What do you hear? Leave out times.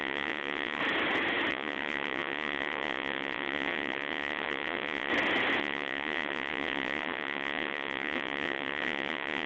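Muddy floodwater rushing and churning in a swollen river torrent, a loud steady rush with no let-up.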